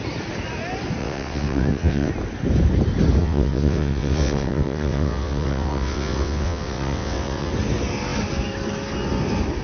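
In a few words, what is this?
wind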